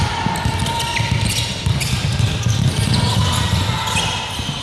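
Indoor basketball game in a large gym: the ball bouncing on the wooden court among other sharp knocks, loudest between about two and three and a half seconds in.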